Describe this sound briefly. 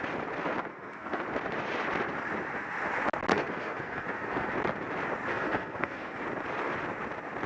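Wind rushing over a helmet-mounted camera's microphone as a road bike moves at racing speed, steady and loud, with scattered brief clicks and knocks throughout.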